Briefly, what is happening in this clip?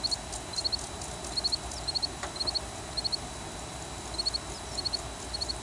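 A faint cricket chirps over near-silent open country.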